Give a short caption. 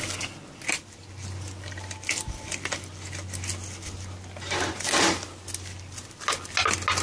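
Gloved hands handling a jar lid fitted with rubber hoses.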